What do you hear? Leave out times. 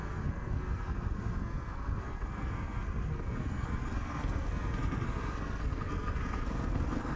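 Honda CRF250 Rally's single-cylinder engine running steadily while riding along the road, mixed with wind rushing over the camera microphone.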